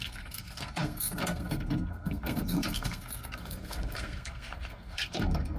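A bunch of keys on a key ring jangling and clicking as the key is put into the ignition switch, with a sharp click about half a second in and a louder run of clicks and jingling near the end.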